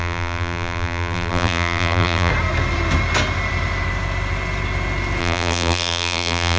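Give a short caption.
Rear-loading garbage truck running at the kerb while wheelie bins are tipped into its hopper and the compactor works the rubbish in, with knocks and clunks of bins and machinery.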